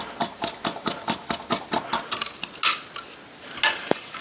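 Screwdriver tightening a CPU cooler's mounting screws on a motherboard: a quick run of small clicks, about five a second, then a sharper click a little under three seconds in and a few scattered knocks.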